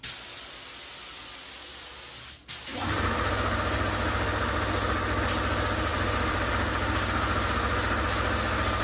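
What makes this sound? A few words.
spray gun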